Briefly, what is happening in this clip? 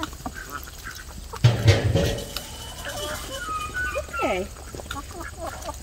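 A mixed flock of chickens and ducks clucking and calling faintly, in short scattered calls, as they feed.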